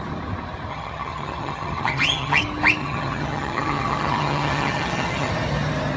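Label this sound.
truck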